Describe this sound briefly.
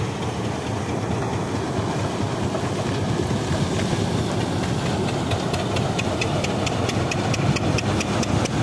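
Single-cylinder stationary diesel engine running steadily with a fast, even chug, belt-driving a groundnut thresher whose drum and sieves add a rattling, rubbing noise.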